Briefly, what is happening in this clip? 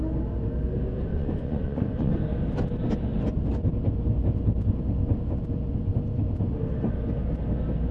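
Tobu 100 series Spacia electric train running, heard from inside.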